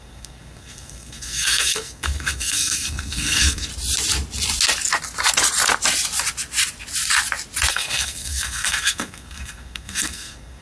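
Sheet of origami paper rustling and crackling as it is folded in half and pressed into a crease by hand, in irregular bursts with sharp crinkles from about two seconds in until near the end.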